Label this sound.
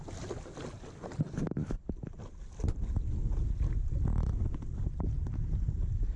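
river water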